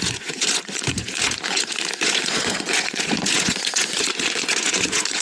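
Plastic lure packages crinkling and rustling irregularly as hands dig through a soft fabric tackle bag.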